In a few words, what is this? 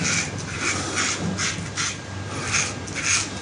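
safety razor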